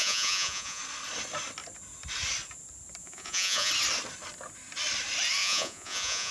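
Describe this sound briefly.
Electric RC rock crawler's motor and geared drivetrain whining as it climbs a steep wooden ramp, surging loudly in short bursts of throttle several times and easing between them.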